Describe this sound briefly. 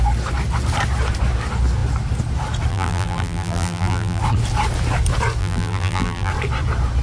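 Rottweiler panting hard while running after a lure, over a steady low rumble.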